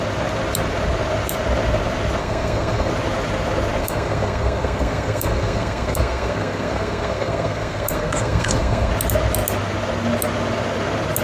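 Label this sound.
computer mouse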